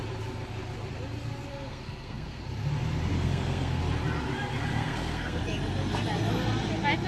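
Toyota Hilux D-4D diesel pickup engine running at idle, then louder from about two and a half seconds in as the truck pulls away and drives off.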